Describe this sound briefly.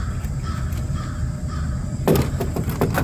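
Folding aluminium stove-windscreen panels clink and knock as they are set up around a canister gas camp stove.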